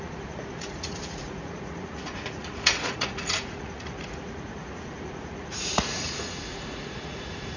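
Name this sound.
TIG welder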